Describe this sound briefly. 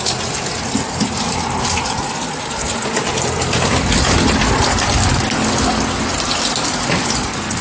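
Rain falling, with many scattered drops pattering close by over a low rumble.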